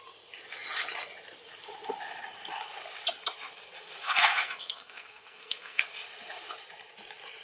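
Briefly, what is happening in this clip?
Rustling in grass and leaves with small scattered clicks as macaques move and pick food from a metal pan.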